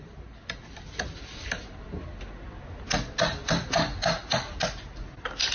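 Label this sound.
mallet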